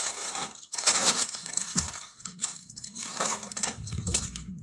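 Plastic snack-chip bags crinkling as they are grabbed and moved aside, in uneven spurts with short pauses.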